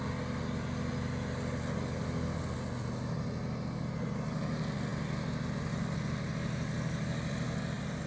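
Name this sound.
ride-on mower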